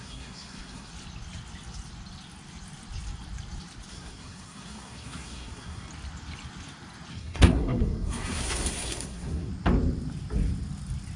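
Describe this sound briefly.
Hot water with cleaner-degreaser poured steadily from a bucket through a funnel into a steel fuel tank.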